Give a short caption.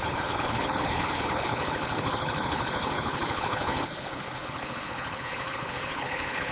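Vintage Ski-Doo Olympique snowmobile's small two-stroke engine running steadily as the sled travels.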